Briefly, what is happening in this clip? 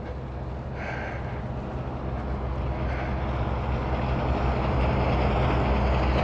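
Two road vehicles passing one after the other on an asphalt highway.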